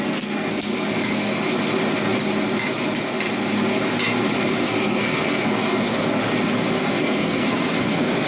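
Hand hammer striking a red-hot steel gib key on an anvil: about ten sharp blows, roughly two a second, that stop about four seconds in. A steady hum runs underneath.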